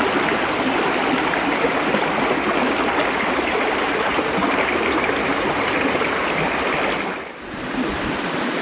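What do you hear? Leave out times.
Shallow river water running over and between boulders, a steady rushing babble.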